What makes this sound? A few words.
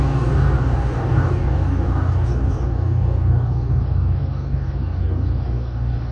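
train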